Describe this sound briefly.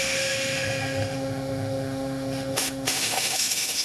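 Grizzly X2 CNC mill's spindle running as an end mill cuts 6061 aluminum: a steady whine with a high hiss of cutting.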